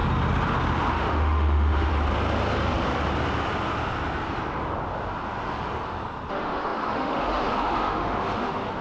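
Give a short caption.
Several cars driving past and pulling away along a city street: engines running over tyre and road noise.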